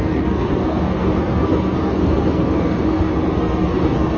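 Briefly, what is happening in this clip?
Hydraulic excavator's diesel engine running steadily as it lowers a steel sheet into the water.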